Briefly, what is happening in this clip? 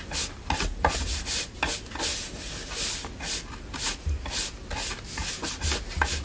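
Carving knife cutting into a cherry-wood printing block.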